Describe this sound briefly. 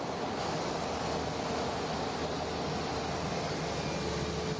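Cessna 208B Caravan's Pratt & Whitney PT6A turboprop and propeller heard from inside the cockpit with airflow noise on final approach.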